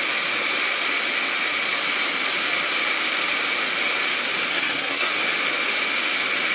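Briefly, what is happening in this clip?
Hot air rework gun blowing steadily on a motherboard MOSFET to melt its solder for removal: a steady rushing hiss of air with a thin high whine from the blower.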